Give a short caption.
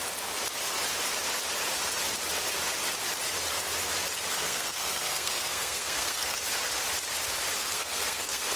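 Heavy rain falling steadily, an even, unbroken hiss with no gaps or thunder claps.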